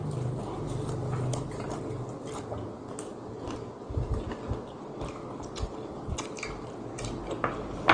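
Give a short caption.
Close-up mouth sounds of a person chewing and biting food, with small wet clicks.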